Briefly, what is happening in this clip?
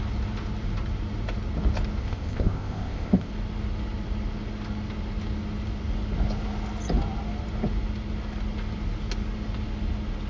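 A parked vehicle's engine idling: a steady hum over a low rumble.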